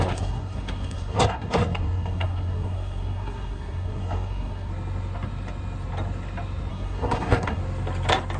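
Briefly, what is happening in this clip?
JCB 3DX backhoe loader's diesel engine running steadily under load, with repeated knocks and clattering scrapes as the backhoe bucket digs and drags through rocks and soil, bunched in several spells.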